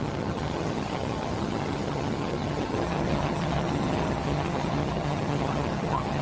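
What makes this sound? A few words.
stream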